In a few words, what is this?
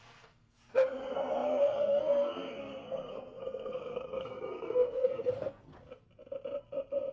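human crying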